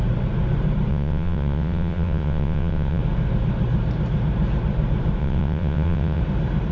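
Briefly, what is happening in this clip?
A large vehicle carrier's diesel engine running steadily as the ship manoeuvres into port: a low, even rumble with a constant hum that does not change.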